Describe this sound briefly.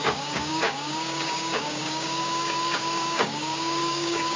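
Nutribullet Blender Combo's motor blending a thick frozen-fruit mix with the tamper pushed down into the jar. Its whine keeps dropping and climbing back as the load on the blades changes, with frequent knocks.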